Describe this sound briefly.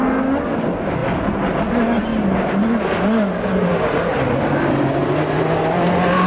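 Lancia Delta S4 Group B rally car engine revving hard on a gravel stage. Its pitch swings up and down with throttle lifts and gear changes over the hiss of tyres and flung gravel.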